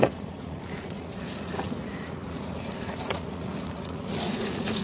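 Gill net being hauled by hand into a small boat: a sharp knock just after the start, then scattered light clicks and rattles over a steady low hum.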